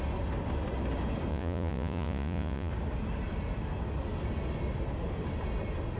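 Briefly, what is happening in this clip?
Freight train of CSX covered hopper cars rolling past close by: a steady, unbroken rumble of steel wheels on the rails.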